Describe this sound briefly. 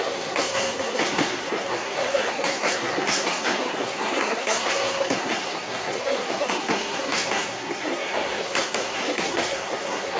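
Freight train's container flatcars rolling past, wheels clicking over rail joints.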